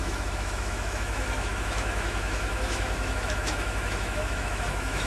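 Hydraulic excavator's diesel engine running steadily at a constant speed, with a low, even throb.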